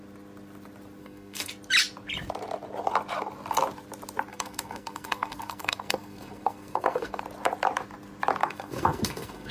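A parakeet pushing a small clear plastic box across a wooden tabletop: the plastic scrapes, clicks and knocks against the wood in an irregular run that starts about a second in. There are a few short high chirps among the clatter.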